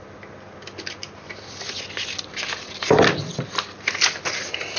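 Folded paper slip drawn from a glass beer mug and unfolded, rustling and crinkling, with one short, louder thump about three seconds in.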